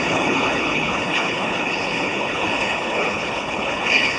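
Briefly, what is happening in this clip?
Steady rush of water from a river's falls, with a few sharp knocks.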